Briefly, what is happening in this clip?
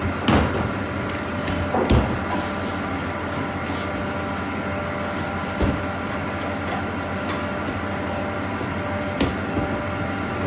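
Bakery kitchen ambience: a steady mechanical hum of kitchen equipment.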